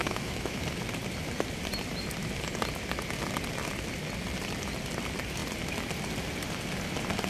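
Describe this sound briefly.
Steady rain falling, with many individual drops pattering and ticking on a surface.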